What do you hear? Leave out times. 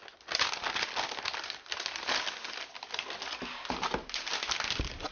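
Crinkling and rustling of a metallic plastic mailer bag as hands handle it and open it, close up, with frequent short crackles and taps.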